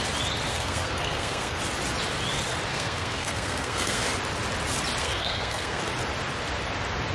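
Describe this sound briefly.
A clear plastic bag crinkling and rustling as it is handled, with a few sharp clicks among the rustles. Short bird chirps come now and then over a steady outdoor background.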